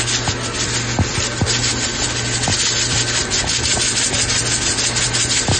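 Seasoning shaken from a spice shaker over raw chicken in a glass bowl: a dry, hissing patter of many quick shakes, with a few soft knocks.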